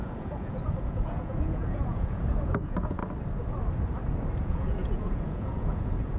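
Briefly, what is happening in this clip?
Outdoor pier ambience: a steady low rumble of wind on the microphone with people talking in the background.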